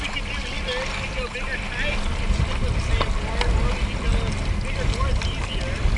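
Wind buffeting the microphone, a steady low rumble, with a faint voice wavering in the background.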